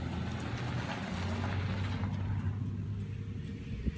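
2015 Harley-Davidson Street XG500's liquid-cooled 500 cc V-twin idling steadily through its 2-into-1 exhaust, fitted with an aftermarket Firebrand 4-inch Loose Cannon muffler.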